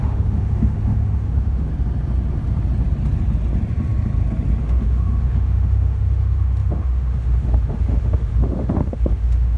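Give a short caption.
Cessna 172's piston engine and propeller running steadily at low power, a low drone heard inside the cabin as the plane rolls on the ground.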